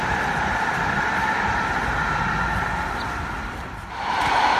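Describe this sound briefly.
VTA light rail train running along elevated track: a steady rumble with a constant whine over it and rough wind-like buffeting low down.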